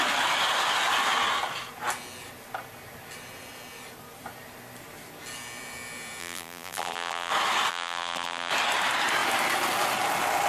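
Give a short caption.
Lionel 2321 Lackawanna Train Master O-gauge diesel running on three-rail track: the whir and rattle of its electric motors and wheels. It comes and goes in three long loud stretches with quieter gaps between.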